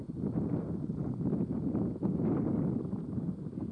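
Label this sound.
wind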